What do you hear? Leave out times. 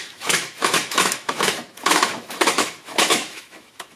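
A hand ratchet clicks in quick strokes, tightening a hose clamp on a transmission cooler line.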